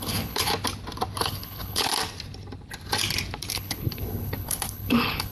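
Plastic parts of a DVD drive clicking and rattling as its board and SATA connector are pulled off by hand, a run of sharp clicks with a louder scraping clatter about halfway through.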